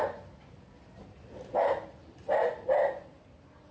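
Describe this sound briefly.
A dog barking off-camera: about ten short barks at irregular intervals, some in quick pairs.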